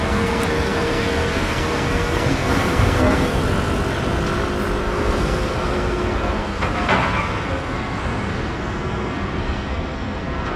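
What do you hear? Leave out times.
Engine and road noise of a moving road vehicle heard from inside: a steady low rumble.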